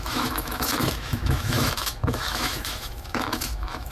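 Fine metal chain necklaces rustling and lightly clinking as fingers work a tangle loose, with a few sharp ticks of metal on metal or on the tabletop.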